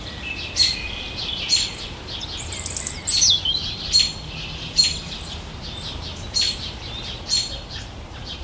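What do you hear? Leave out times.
Canaries chirping: many short, high calls repeated throughout.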